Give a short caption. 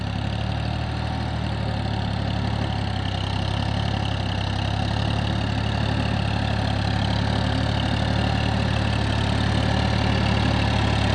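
Ford 3600 tractor's diesel engine running steadily under load as it pulls a plough through sandy soil.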